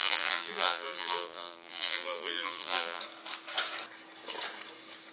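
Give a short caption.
Metal chopsticks and a spoon clinking and scraping against an aluminium pot and a bowl in a string of short, irregular clicks, with chewing between them.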